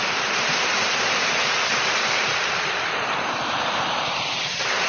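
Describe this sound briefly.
Small waterfall running.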